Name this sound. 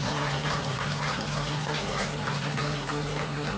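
applause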